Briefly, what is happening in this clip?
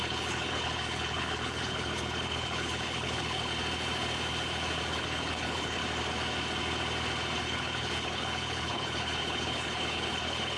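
City bus's rear-mounted diesel engine idling steadily.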